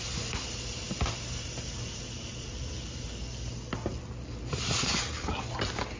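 Cane sugar pouring from its bag into a small stainless steel measuring cup: a soft steady hiss with a few light clicks, and a louder rustle about four and a half seconds in.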